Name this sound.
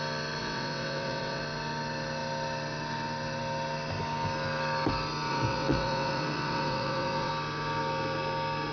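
aircraft cockpit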